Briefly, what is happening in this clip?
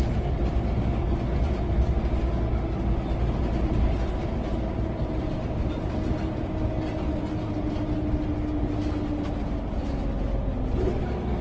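Scania OmniCity bus heard from inside the passenger saloon while driving: a steady low engine rumble with a drivetrain whine that holds its pitch.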